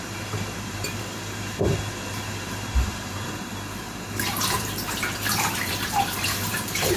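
Kitchen work sounds: one sharp knock about one and a half seconds in, a dull thud soon after, then light clinks and clatter in the last few seconds, over a low steady hum.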